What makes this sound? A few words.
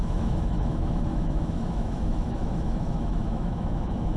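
car engine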